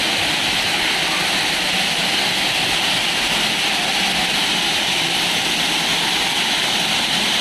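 Steady rushing of a nearby waterfall: an even, unbroken hiss of falling water.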